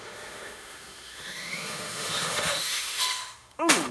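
RC monster truck's electric motor whining higher and louder as it accelerates over dirt, then about four seconds in a sudden loud burst as the truck hits the dirt and tumbles over in a backflip, together with a short human exclamation.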